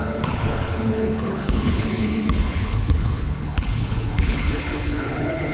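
A basketball dribbled on a wooden gym floor, with several bounces a little under a second apart, echoing in a large sports hall.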